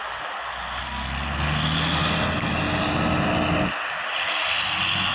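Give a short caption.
Western Star 6900XD heavy truck's CAT C15 diesel engine pulling away under power.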